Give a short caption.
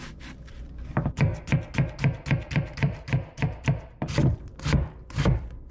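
Chef's knife chopping an onion on a wooden cutting board.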